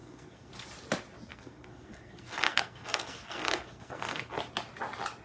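Pages of a large hardcover picture book being handled and turned: a sharp click about half a second in, then several soft paper rustles.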